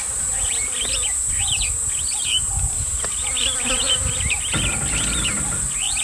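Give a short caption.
Insects droning in one steady high tone.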